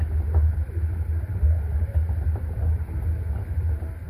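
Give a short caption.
Pet hamster running in its cage's exercise wheel: a steady, fluttering low rumble with faint ticks and rustles.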